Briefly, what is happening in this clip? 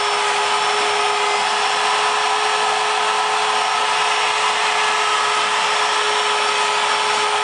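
Router spindle on a ShapeOko CNC mill running steadily at high speed, its cutter milling MDF, with a steady high whine. Mixed in is the continuous noise of a vacuum pulling sawdust through the dust shoe's hose.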